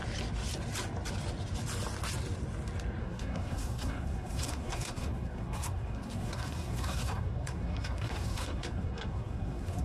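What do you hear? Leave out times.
Paper rustling and light ticks as the pages of a journal signature made from old book pages are handled and turned.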